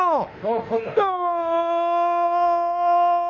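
Brief excited talk, then, about half a second in, a man's long goal shout held on one steady pitch, a celebration of Real Madrid's third goal.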